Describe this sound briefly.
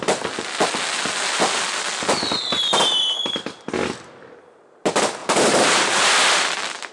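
Aerial fireworks going off in quick succession: bangs and dense crackling from bursting shells.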